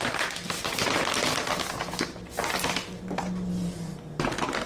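A plastic ingredient bag crinkling and rustling as it is handled for about two seconds, followed by a few scattered light clicks and taps.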